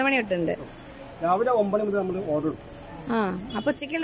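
A man speaking in three short phrases with pauses between. A faint steady high-pitched tone sounds throughout.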